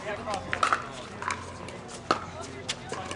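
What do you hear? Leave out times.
Pickleball paddles striking a hard plastic ball in a rally, sharp pops coming at irregular intervals, over the chatter of spectators' voices.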